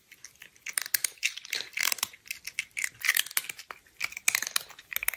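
Crunchy eating sounds: irregular crunches and crackles of chewing, coming in clusters with short pauses between them.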